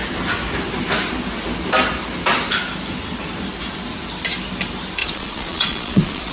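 A flat metal spatula scraping sliced doner meat out of a container, with a string of sharp clinks and knocks, the loudest about one and a half seconds in and near the end, over a steady low kitchen hum.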